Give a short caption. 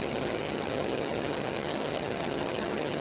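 Steady wind rush over a helmet-mounted camera on a Yamaha FZ6-R motorcycle riding at speed, with the motorcycle's engine and tyre noise blended underneath. The level swells and eases gently but never breaks.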